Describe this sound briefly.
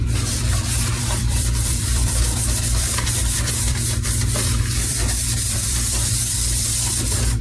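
A scrub sponge rubbing white cleaning powder over a stainless steel sink: a gritty scrubbing in long strokes.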